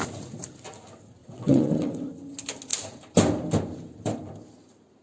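Pine sticks and branches being dropped and tossed into a trailer, landing with a clatter of wood on wood three or four times and settling briefly after each.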